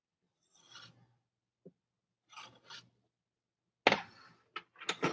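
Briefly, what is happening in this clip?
A spoon scraping and knocking against a cooking pot of chili while it is stirred.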